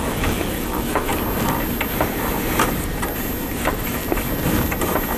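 Levelling knob under a MakerBot Replicator 2 build platform being turned by hand, giving faint, scattered soft ticks over a low steady hum.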